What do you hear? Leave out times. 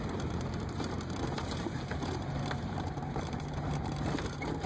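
Heard from inside the cab of an off-road vehicle driving over a rough sandy track: a steady engine drone that climbs a little in pitch in the later part, under constant rattling, clicking and knocking as the vehicle jolts over the ground.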